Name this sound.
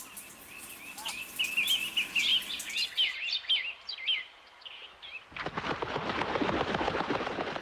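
birds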